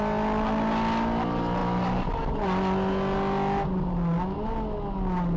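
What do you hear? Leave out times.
Honda Civic rally car's engine heard from inside the cabin, driven hard on a rally stage: its pitch climbs steadily through each gear and drops sharply at each upshift, several times over, with brief dips and recoveries where the driver lifts or changes down for corners.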